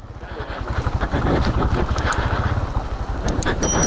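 Motorcycle engine running at low speed over a rocky track, getting louder over the first two seconds and then holding steady, with a few sharp clicks.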